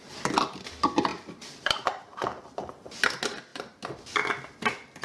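Metal screw caps being put back on and turned onto hydrogen water bottles: a string of short clinks and scrapes, a few of them ringing briefly.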